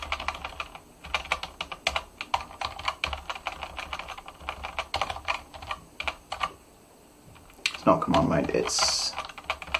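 Computer keyboard typing: quick, irregular keystrokes for about seven seconds, then a pause of about a second.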